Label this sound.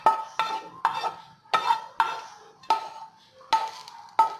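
spoon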